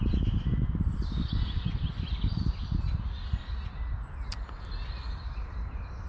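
Outdoor ambience: birds chirping faintly over an uneven low rumble that is stronger in the first half.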